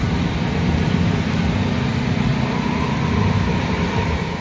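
A steady low mechanical rumble with an even hiss over it, as of a motor or burner running without pause.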